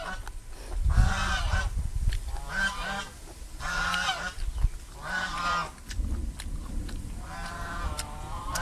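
Geese calling nearby: a string of short honking calls, each about half a second long, coming roughly once a second.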